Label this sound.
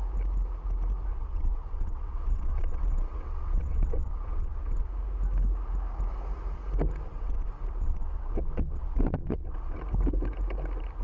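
wind noise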